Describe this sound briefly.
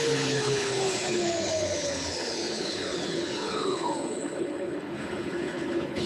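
CNC vertical milling machine (Optimum OPTImill F 105): the spindle whine falls away as it winds down from cutting speed.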